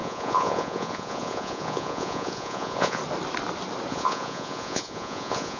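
Footsteps on a debris-strewn concrete floor: irregular light crunches and ticks over a steady hiss, with one sharp tick about five seconds in.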